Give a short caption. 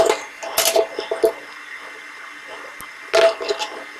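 Irregular clicks and light knocks with a short ring from circuit boards, a soldering iron and multimeter probes being handled on a workbench while a small diode is desoldered and checked.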